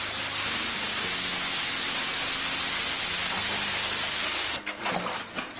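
Heavy spray of a cave waterfall pouring onto cavers below, a loud steady hiss. A little over four seconds in it cuts off abruptly to quieter splashing and dripping water.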